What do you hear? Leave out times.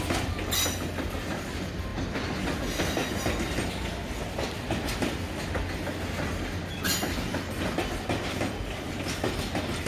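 Canadian Pacific Holiday Train passenger cars rolling past close by: a steady rumble of wheels on the rails, with a few sharp clacks.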